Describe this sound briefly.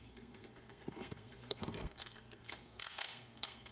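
Scattered clicks and rustles of handling craft materials, such as paper, cardboard and tape.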